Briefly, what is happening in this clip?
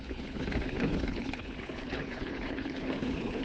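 Mountain bike on a rough dirt and gravel descent. The freehub ratchet buzzes steadily as the bike coasts, over tyre roar and rattle, and the buzz cuts out briefly a few times.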